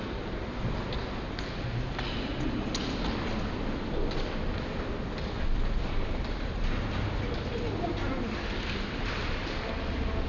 Hauptbahnhof Trier, Deutschland - hall ambience
waiting for departure at Trier main station.
(Sony D50, OKM2)
4 March 2014, ~15:00